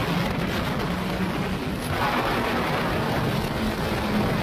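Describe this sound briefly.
Kawasaki Ninja 650's 649 cc liquid-cooled parallel-twin engine running hard on track, its note shifting up and down in pitch with the throttle and gear changes, under heavy wind rush on the microphone.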